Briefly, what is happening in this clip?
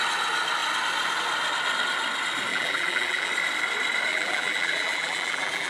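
Model freight train running past on layout track, its diesel locomotives' motors and gears whining steadily with the wheels rolling on the rails.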